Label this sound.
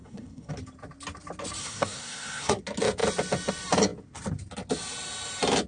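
cordless drill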